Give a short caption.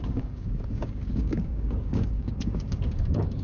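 An engine's low steady hum, with frequent sharp knocks and clicks over it.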